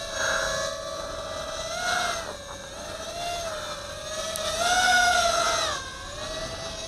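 Eachine Racer 180 tilt-rotor drone's four 2205 brushless motors and propellers whining in flight at a distance, the pitch wavering up and down with throttle. The whine swells and rises about four and a half seconds in, then dips briefly.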